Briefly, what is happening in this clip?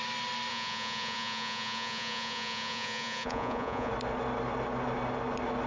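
Large metal lathe turning an aluminium blank, a polished carbide insert for non-ferrous metals taking a cut with minimal feed and fair depth: a steady machine whine with a constant tone over a hiss.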